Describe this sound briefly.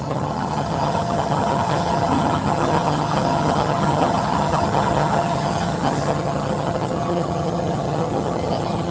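Used-oil burner stove running, its blue flame and forced-air blower making a steady rushing noise with a low hum underneath.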